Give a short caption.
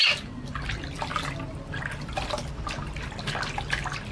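Hand-poured water trickling and splashing in a plastic basin while a baby monkey is bathed, broken by short, shrill monkey squeals.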